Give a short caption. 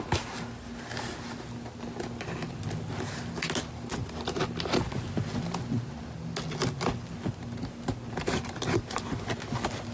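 A cardboard parcel being opened by hand: irregular clicks, scrapes and short rustles of cardboard and packing material, with metal charm bracelets jingling on the working wrist.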